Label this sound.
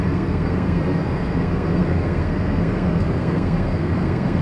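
engine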